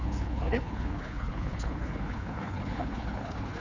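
Steady road traffic noise from a busy multi-lane city road, with most of its energy low down.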